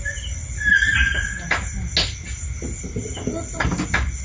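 Crickets chirring steadily in the night, with several sharp clicks and taps standing out, the loudest about one and a half seconds in.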